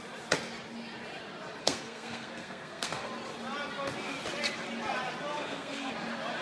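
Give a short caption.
Sharp cracks of escrima fighting sticks striking in a bout, scattered singly and in quick pairs, heard over the steady chatter of voices in a large hall.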